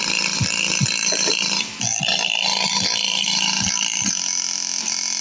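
Subwoofer of a multimedia speaker set playing, its driver putting out repeated short deep bass thumps over the steady sound of the track it is playing.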